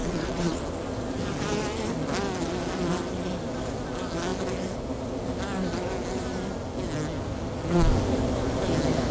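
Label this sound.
bees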